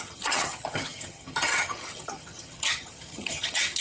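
Slime being squeezed and stretched by hand, giving four or five short, sticky squelching crackles at irregular intervals, the loudest about half a second in. The slime has just been softened with cream after being over-activated.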